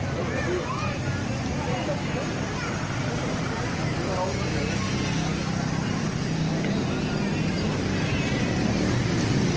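Busy street noise: a crowd of people talking in the background while motorcycles and cars run past, getting slightly louder near the end.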